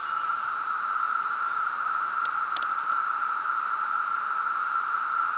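Chorus of 17-year periodical cicadas: a steady, unbroken high-pitched drone, with a couple of faint clicks about halfway through.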